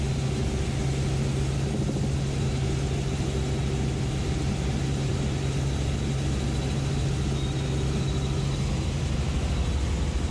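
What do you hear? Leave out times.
Helicopter in flight heard from inside the cabin: a loud, steady engine and rotor drone with a low hum.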